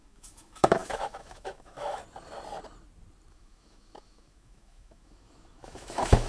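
Cardboard box packaging being handled, the printed cardboard insert and paper leaflet rubbing and scraping. There is a rustle about half a second in, a quieter spell with a few light clicks, then a louder scrape with a sharp knock near the end.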